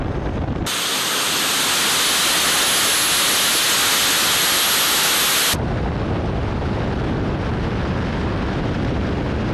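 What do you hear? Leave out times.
Small turbine jet engines running at high power.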